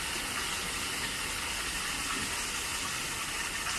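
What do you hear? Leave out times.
Steady rushing of running water.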